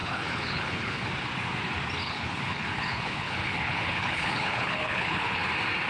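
Steady traffic and vehicle engine noise that grows gradually louder.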